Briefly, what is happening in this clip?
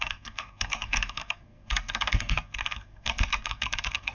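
Typing on a computer keyboard.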